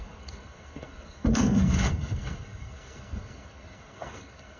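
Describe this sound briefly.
Trimming a donkey's hoof.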